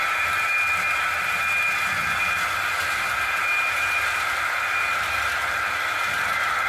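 H0-scale model freight trains running on the layout: a steady high electric-motor whine over the hiss of wheels on track.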